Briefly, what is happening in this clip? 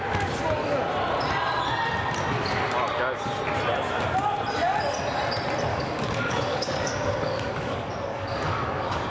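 Basketball game sounds in a gym: a ball bouncing on the hardwood court amid a steady hubbub of players' and spectators' voices, echoing in the large hall.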